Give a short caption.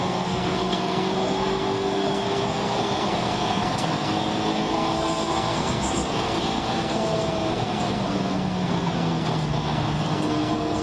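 Race car engine heard from inside the cabin on track, running hard and holding high revs, with a few spots where the pitch falls away as the driver lifts and changes down, under loud road and wind noise.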